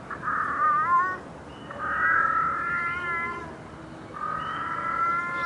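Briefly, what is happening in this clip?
Domestic cat meowing repeatedly.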